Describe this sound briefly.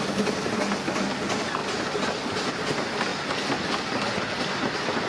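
Narrow-gauge steam saddle-tank locomotive hauling carriages, approaching and passing, with wheels clattering over the rail joints.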